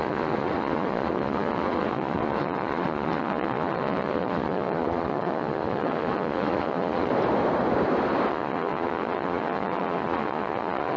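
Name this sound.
stream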